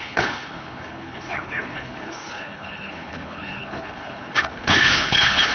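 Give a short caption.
A loaded barbell with rubber bumper plates dropped onto rubber gym flooring after a power snatch attempt.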